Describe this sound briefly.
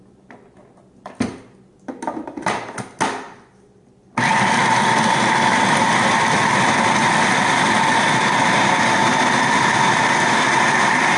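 Clattering and knocks as soaked chickpeas and fava beans are tipped from a steel bowl into a food processor and its lid and pusher are fitted.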